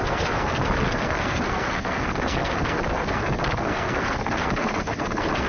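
Mil Mi-8-family transport helicopter running on the ground close by: a loud, steady roar of turbines and turning rotor, with the rotor's downwash buffeting the microphone.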